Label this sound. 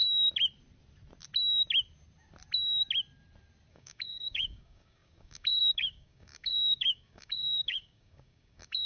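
tailorbird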